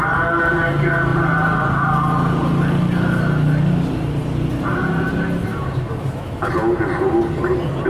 Tehran Province, Tehran, بازار آهنگران، پلاک, Iran - Singing of a Prayer